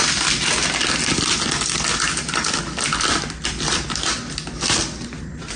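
Foil wrapper of a Pokémon trading card booster pack crinkling and tearing as it is opened by hand: a dense run of small crackles that dies down about five seconds in.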